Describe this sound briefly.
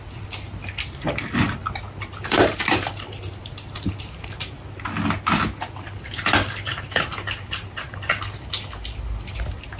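A Shiba Inu pants quickly over the low rumble of a car on a bumpy road. After a break, small scattered crunches and clicks follow in a quiet room as the dog eats dry kibble from its bowl and its claws tap on the wooden floor.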